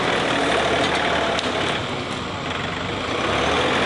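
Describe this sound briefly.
John Deere 3046R compact diesel tractor running under load as its front loader pushes into a brush pile of logs. The engine note dips and picks up again several times.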